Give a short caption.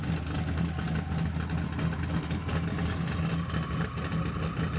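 Twin-turbocharged engine of a 1971 Chevrolet Impala idling steadily.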